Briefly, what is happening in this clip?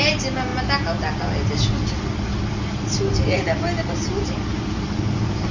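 A steady low rumble with a constant low hum, with a few short spoken words over it.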